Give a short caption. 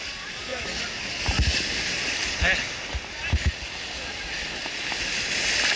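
Surf breaking and water sloshing and splashing around an inflatable rubber dinghy grounded at the shoreline.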